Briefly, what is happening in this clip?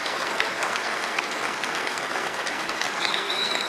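Concert hall audience applauding steadily, a dense patter of many hands clapping.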